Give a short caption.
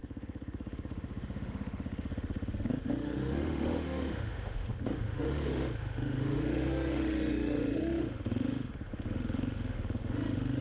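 Dirt bike engine running under a helmet-mounted camera, rising and falling with the throttle along a trail, with scattered knocks and clatter.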